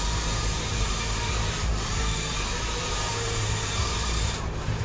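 Small remote-control drift car's electric motor running and its tyres scrubbing as they slide across a smooth floor: a steady rasping hiss whose high part drops away near the end.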